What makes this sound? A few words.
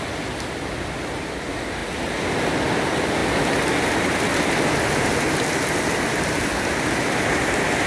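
rain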